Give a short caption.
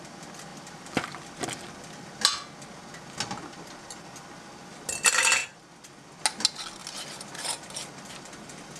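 A ladle clinking and scraping against a speckled enamel canning pot and a steel canning funnel while hot pickles and brine are ladled into glass canning jars. The clinks come irregularly.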